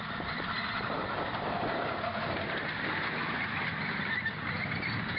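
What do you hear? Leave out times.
Cars of a ride-on live steam miniature train rolling past on small-gauge steel track, the wheels running on the rails with scattered short high-pitched squeaks.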